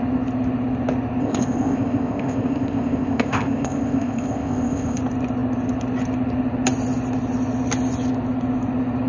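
Steady low hum from a kitchen appliance, with a few light clinks of a metal spoon against the stainless steel soup pot.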